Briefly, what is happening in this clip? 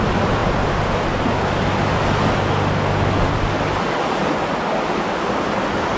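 Steady rushing of the McKenzie River flowing beneath the bridge.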